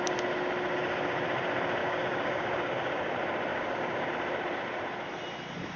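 Jet aircraft engine noise: a steady rushing noise with a low hum in it, which falls away to a quieter low rumble about five seconds in. A single thump comes near the end.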